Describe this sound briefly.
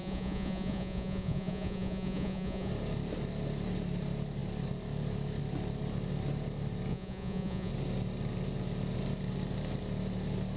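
Side-by-side UTV's engine running steadily as it drives along a dirt trail, heard from on board: a constant drone with no pauses.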